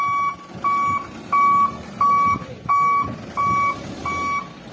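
Dump truck's reversing alarm beeping steadily, about eight even beeps in a little over five seconds, over the low run of the truck's diesel engine as it backs up to tip its load.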